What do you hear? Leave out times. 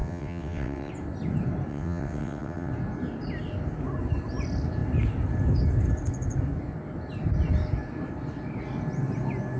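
Birds chirping, many short calls scattered throughout, over a steady low rumble of wind buffeting the microphone.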